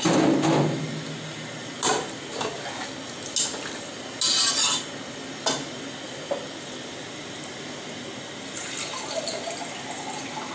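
Metal slotted spatula stirring soup in an aluminium pressure cooker: liquid sloshing, with scraping and clanks against the pot. The loudest clank rings briefly about half a second in, and a few single clinks follow over the next several seconds.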